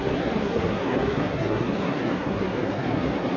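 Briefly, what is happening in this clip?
Fast river rapids rushing steadily.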